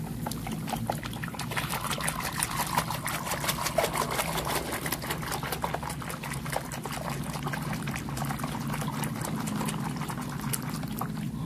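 Water sloshing and splashing as a hand scrubs a toy airplane under water in a plastic basin of foamy soapy water, a dense, continuous run of small splashes.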